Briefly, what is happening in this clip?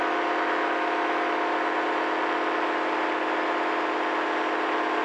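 Paramotor engine and propeller droning at a steady throttle in flight, an even pitch that does not change.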